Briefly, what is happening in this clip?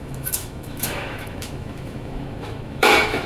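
Dry seeds poured from a spoon into a steel frying pan.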